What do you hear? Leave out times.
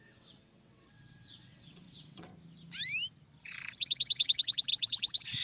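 A white domestic canary singing in long phrases of fast trills and rolling notes.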